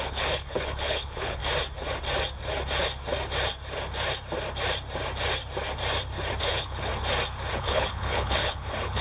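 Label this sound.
hand saw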